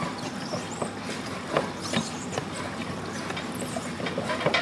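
Gas bubbling up from a streambed and breaking the surface of shallow water: faint, irregular small pops and clicks over a steady hiss. The gas catches fire at a lighter flame, and the uploader takes it for natural gas seeping up through the creek.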